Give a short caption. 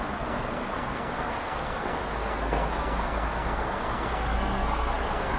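Busy city street traffic.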